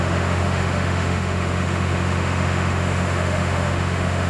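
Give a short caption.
Loader tractor's engine idling steadily, powering the hydraulics that lift a semi truck's radiator out on straps.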